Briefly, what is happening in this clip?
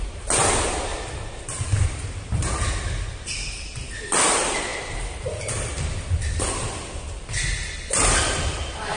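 A long doubles badminton rally.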